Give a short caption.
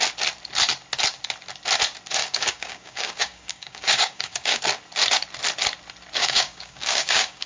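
Layers of a 7x7 puzzle cube being turned quickly by hand: an uneven run of plastic clicks and scrapes as the moves of a last-two-edges pairing algorithm are carried out.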